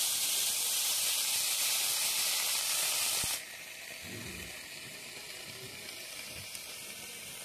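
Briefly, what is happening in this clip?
Chopped yardlong beans dropped into hot oil in a metal wok over a wood fire, setting off a loud frying sizzle.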